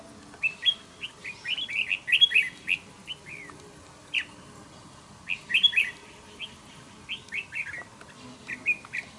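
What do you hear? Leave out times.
Red-whiskered bulbuls singing.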